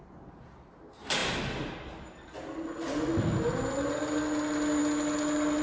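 Elevator traction machine starting up: a loud clack about a second in, then the motor's hum rises in pitch over about a second and settles into a steady two-note hum, with a faint high steady whine above it.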